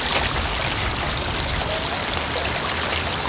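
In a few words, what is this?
water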